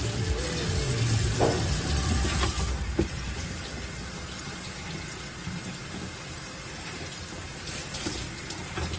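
Kitchen faucet running into a stainless steel sink while a plastic cutting board is rinsed under the stream, with a few light knocks of the board; the water noise drops lower about three seconds in.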